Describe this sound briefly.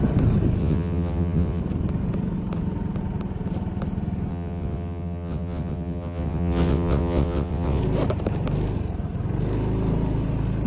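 Yamaha automatic scooter's engine running while it rides over a rough, rutted dirt track.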